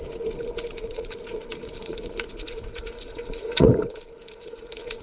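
Underwater water noise picked up by a snorkeler's camera: a continuous wash and bubbling with a dense crackle of small clicks and a steady hum, and one louder low whoosh about four seconds in.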